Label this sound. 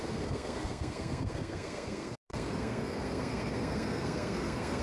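ocean waves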